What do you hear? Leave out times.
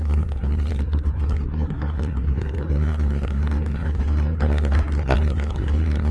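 Steady low rumble of wind buffeting the microphone of a bicycle-mounted camera while riding, mixed with road vibration.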